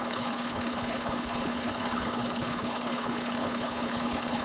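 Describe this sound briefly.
Film projector running: a steady mechanical clatter of fast, irregular ticks over a constant hum.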